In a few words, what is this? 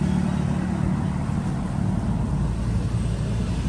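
vehicle engine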